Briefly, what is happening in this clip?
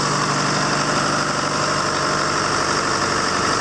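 Detroit Diesel 4-53, a turbocharged four-cylinder two-stroke diesel with a bypass blower, idling steadily with a steady high whine over the engine note.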